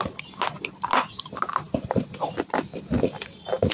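Biting and chewing pieces of a clay pot: an irregular run of sharp crunches, several a second.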